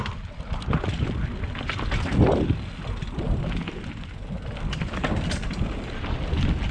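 Mountain bike riding down a dirt trail: wind buffeting the microphone over a steady low rumble of tyres on dirt, with the bike clattering and rattling in many short knocks over bumps.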